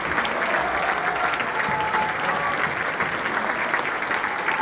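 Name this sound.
audience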